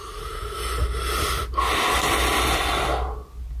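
A person breathing heavily close to the microphone: a quieter breath building over the first second and a half, then a louder one that fades out by about three and a half seconds in.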